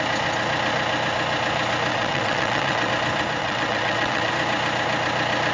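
John Deere 5100M tractor's four-cylinder diesel engine idling steadily.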